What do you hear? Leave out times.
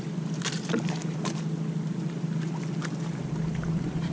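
A steady low engine hum runs throughout.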